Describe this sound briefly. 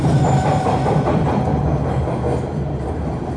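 Bombardier Toronto Rocket subway train pulling out of the station.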